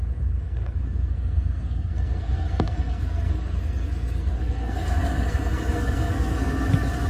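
Water running at a leaking sink, starting about four and a half seconds in as a steady hiss with ringing tones, over a low rumble. One sharp click sounds about two and a half seconds in.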